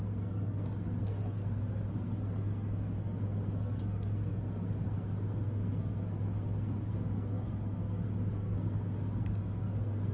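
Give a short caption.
Steady low mechanical hum, even throughout.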